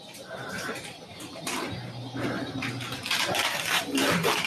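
Rustling and rubbing handling noises in short rasping bursts, bunched in the second half, as a gauze swab is pressed and worked against the surgical wound and drapes.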